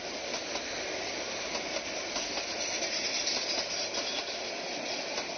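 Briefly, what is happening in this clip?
Passenger train passing close by.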